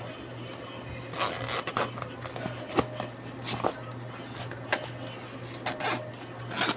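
Zippers on a canvas crossbody bag being pulled along their tracks, with the canvas rustling as it is handled, in a series of short separate strokes.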